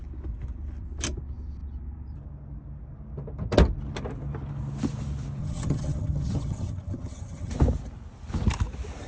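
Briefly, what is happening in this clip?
Car engine idling, heard from inside the cabin.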